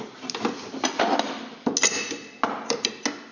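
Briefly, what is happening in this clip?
Flat steel arbor wrenches clinking and clanking against the arbor nut and flange of a DeWalt 7492 table saw as the nut holding a sanding disc is tightened.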